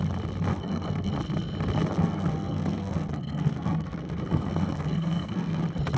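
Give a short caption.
Backyard roller coaster cart rolling down its track.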